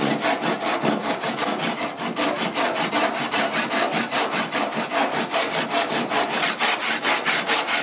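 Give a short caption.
Handsaw cutting through a wooden board at a 45-degree angle, in steady, even back-and-forth strokes.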